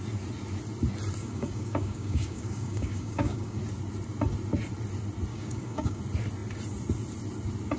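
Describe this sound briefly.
Wooden spoon stirring flour into sizzling sliced mushrooms in a hot non-stick frying pan, with frequent irregular light knocks and scrapes of the spoon on the pan. After an abrupt cut, quieter stirring of the creamy mushroom sauce in the same pan.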